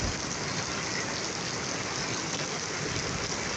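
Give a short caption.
Heavy downpour of rain and wind, a steady hiss of rain pounding the wet street and roofs.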